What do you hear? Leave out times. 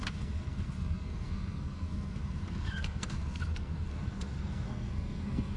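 Steady low rumble of a parked Boeing 737-800's cabin ventilation, with a few light clicks from the plastic seatback tray table being handled.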